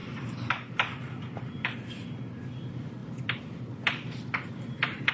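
Writing on a board: about ten sharp, irregularly spaced taps as strokes are put down, over a steady low room hum.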